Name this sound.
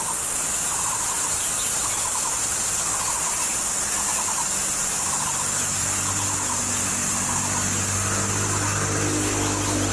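laughingthrush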